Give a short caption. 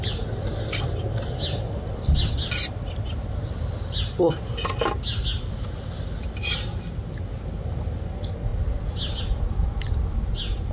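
Close-up eating sounds: crunchy pork cracklings and papaya salad being chewed, with a fork clinking and scraping on a plate now and then.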